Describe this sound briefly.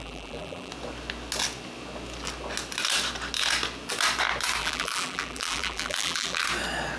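Hard lobster-tail shell snapping and crackling in clusters of sharp clicks as it is cut with kitchen shears and pried apart by hand.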